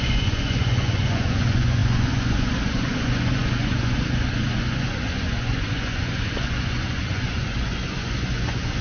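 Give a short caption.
Street traffic: motor vehicles running past as a steady low rumble.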